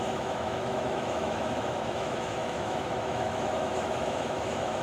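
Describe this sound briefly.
Industrial laundry machinery running with a loud, even mechanical noise that holds steady throughout.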